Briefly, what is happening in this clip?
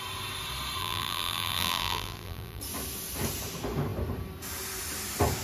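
Haas VF-2SS vertical machining center working through a tool change: several sharp mechanical clunks from the side-mount tool changer arm and spindle, with two stretches of steady whirring and hiss as the machine moves.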